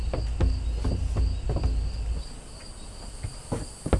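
Crickets chirping in a steady, evenly pulsing trill. There are a few soft clicks, and a low rumble stops about halfway through.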